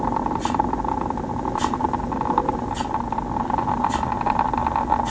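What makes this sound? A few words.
turntable motor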